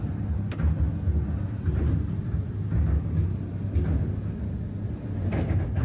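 XCMG XE370DA excavator's diesel engine idling with a steady low rumble, with a sharp click about half a second in and a couple more near the end.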